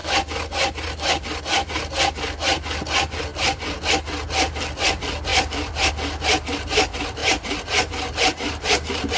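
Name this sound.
bow saw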